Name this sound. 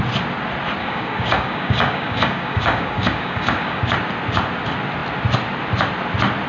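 knife chopping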